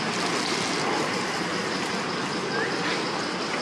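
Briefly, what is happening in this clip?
Steady outdoor background noise with a faint high steady tone.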